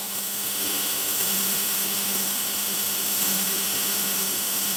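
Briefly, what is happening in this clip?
AC TIG welding arc on aluminium alloy, a steady electrical buzz with many stacked tones.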